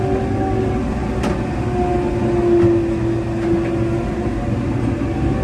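Scania K400IB coach's rear-mounted inline-six diesel engine running under way, heard from inside the coach. It is a steady drone with a faint whine that wavers slightly in pitch, and a single brief click about a second in.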